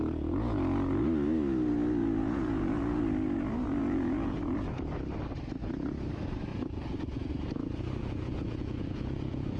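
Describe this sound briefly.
2024 KTM EXC-F 350 enduro motorcycle's single-cylinder four-stroke engine running continuously while being ridden, its pitch rising and falling again and again as the throttle is opened and closed.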